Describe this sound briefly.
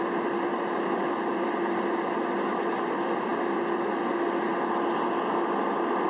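Loud, steady mechanical drone with a constant hum, like engines or equipment idling at an emergency scene. Its tone shifts abruptly a few times.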